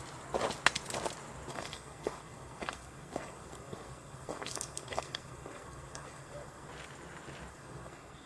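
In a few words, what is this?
footsteps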